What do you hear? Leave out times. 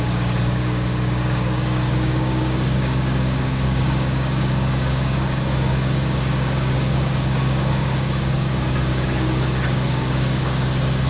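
Tractor engine running steadily while pulling a wheel hay rake through cut hay.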